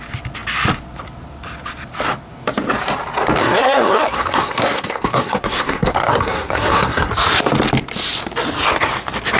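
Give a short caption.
Paper and cardboard packaging being handled: a paper sleeve slid over a boxed set and a cardboard shipping box's flaps moved, with crinkling, scraping and small knocks.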